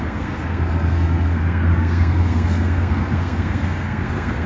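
Steady noise of busy road traffic, with a low rumble that swells about half a second in and fades away near the end as a vehicle passes.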